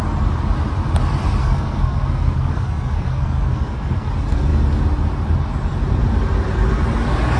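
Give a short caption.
Steady road noise from a car driving on a city street.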